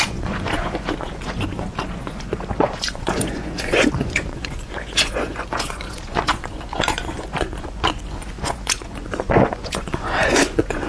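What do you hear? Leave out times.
A person biting and chewing crunchy fried food: a dense, irregular run of sharp crunching clicks.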